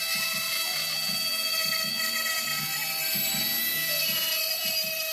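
CNC milling spindle running with an end mill cutting a metal block, a steady whine of several tones over cutting noise.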